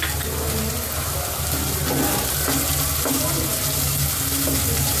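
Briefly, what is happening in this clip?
Chopped onion, ginger-garlic and green chilli sizzling steadily in a kadhai as a wooden spatula stirs them, with a few light knocks and scrapes of the spatula against the pan. This is the tadka being sautéed until light golden.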